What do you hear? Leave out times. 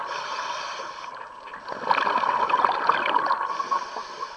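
Scuba diver breathing through a regulator underwater.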